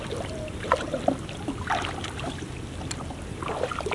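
Shallow water splashing and dripping as a wet gill net is lifted out of flooded rice-field water and handled over a plastic basin: faint, irregular small splashes and drips every second or so.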